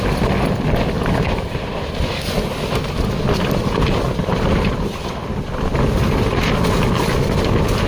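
Strong wind buffeting a camping tent, the tent fabric flapping and rustling over a low wind rumble on the microphone. It cuts off abruptly just before the end.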